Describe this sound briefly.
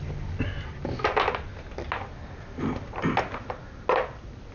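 Things being handled in a wicker Easter basket.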